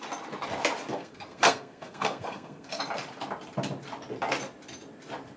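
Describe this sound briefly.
Rummaging through a drawer of loose hardware: irregular clattering, clinks and knocks of small metal parts being pushed about.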